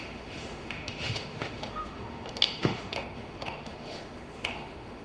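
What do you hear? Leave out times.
Close-miked eating: chewing and mouth sounds of people eating noodles and fried chicken, in many short, irregular smacks and clicks.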